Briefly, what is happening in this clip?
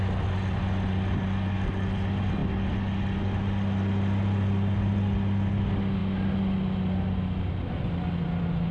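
Tractor engine running steadily under way, heard up close from the tractor itself.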